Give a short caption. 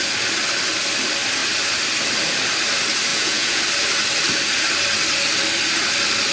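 Ruwac Patriot Pro 453 CFM industrial vacuum running hooked up to a 30-inch floor grinder grinding concrete: a loud, steady rushing of suction and grinding that holds even throughout.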